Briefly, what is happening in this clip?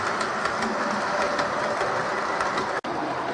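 Bachmann OO gauge model of the WW1 ambulance train running along the track: a steady whirr and rumble of the model's motor and wheels.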